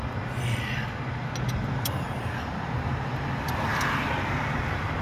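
Road traffic noise with a steady low rumble, swelling about four seconds in, with a few light clicks.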